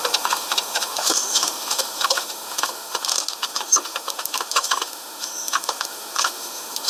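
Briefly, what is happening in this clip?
Small birds pecking and hopping on a wooden-branch feeder: many sharp, irregular taps and clicks, with faint chirps among them.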